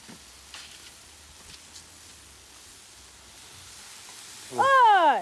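Pork skewers sizzling steadily over hot charcoal on a kettle grill. Near the end comes a short, loud, high cry that rises and falls in pitch.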